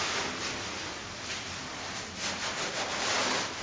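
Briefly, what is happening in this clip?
Cloth rustling and soft scraping as a person shifts and settles on stone stair steps, in irregular swishes.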